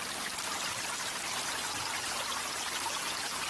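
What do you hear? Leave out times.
Water cascading over artificial rock waterfalls into a swimming pool: a steady, even splashing.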